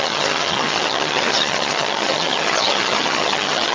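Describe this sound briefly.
Steady rush of a shallow river flowing over stones, with a few faint high chirps over it.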